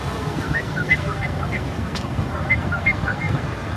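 A small bird chirping in two short runs of quick notes, alternating between a higher and a lower pitch, about a second in and again near three seconds, over a steady low rumble.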